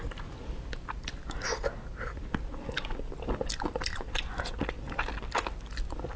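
A person eating spicy braised duck: many irregular sharp clicks and wet mouth sounds as small pieces are bitten, chewed and picked off the bone.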